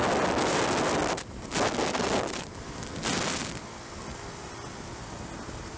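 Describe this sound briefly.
Wind rushing over the microphone of a motorcycle-mounted camera.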